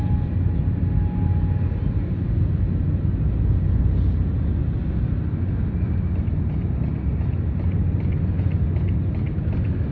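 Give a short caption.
Wind on the microphone over a low, steady rumble.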